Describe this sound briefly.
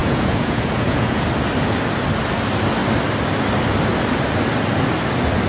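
Water gushing in a torrent from a dam's outlet gate opened for the first time in years: a loud, steady rush of pouring water and spray.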